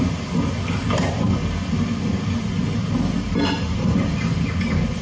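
Raw mutton being cut and handled on a wooden chopping stump: a few short, sharp knocks, about a second in and again about three and a half seconds in, over a steady low background.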